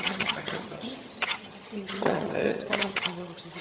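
Camera shutters clicking in short quick bursts several times, over voices.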